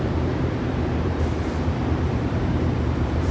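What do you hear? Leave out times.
SRT Red Line electric commuter train standing at the platform with a steady hum of its onboard equipment.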